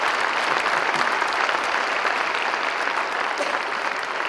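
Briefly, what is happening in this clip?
Audience applauding.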